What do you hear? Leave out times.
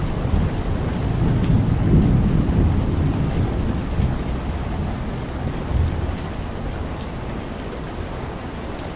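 Steady rain.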